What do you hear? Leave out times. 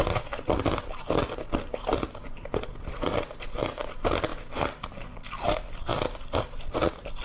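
Hard, clear ice being bitten and chewed: a continuous, rapid run of sharp crunches and cracks.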